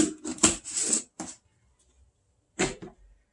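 A quick run of plastic clicks and taps as a supplement powder tub, its lid and scoop are handled, then one knock about two and a half seconds in.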